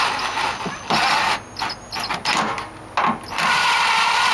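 Cordless impact driver running in short bursts as it drives in the fan shroud's bolts. There are two longer runs, one at the start and one near the end with a steady whine, and a few brief blips between them.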